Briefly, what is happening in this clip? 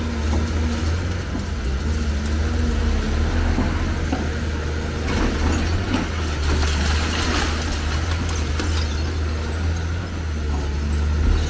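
Hyundai crawler excavator's diesel engine running steadily under load as it pulls down a concrete building, with crashes and clattering of concrete rubble breaking and falling at intervals.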